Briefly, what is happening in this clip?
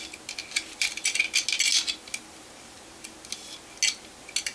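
Irregular sharp clicks and metallic ticks as a CPU fan and its wire fan clips are handled and fitted against the aluminium fins of a Zalman CNPS10X Optima tower heatsink.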